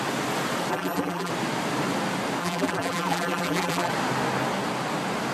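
Steady, even rushing background noise with no siren and no distinct engine note standing out.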